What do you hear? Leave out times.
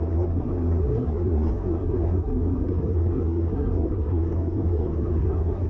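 Steady rumble of wind buffeting and road noise on an action camera riding on a road bike at speed, loud and unbroken throughout.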